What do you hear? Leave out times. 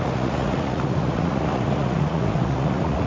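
Boat engines running with a steady low hum over the wash of waves in rough water, with wind buffeting the microphone.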